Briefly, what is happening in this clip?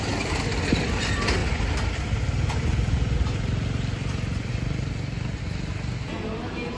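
Steady heavy rain with a motorbike engine passing on the wet road.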